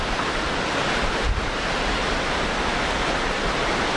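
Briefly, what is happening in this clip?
Waterfall: a river rushing over wide stepped rock ledges, a steady, even rush of water.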